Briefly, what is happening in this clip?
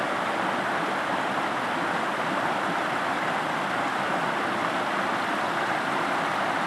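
Creek water cascading over rock ledges in small waterfalls: a steady rushing noise.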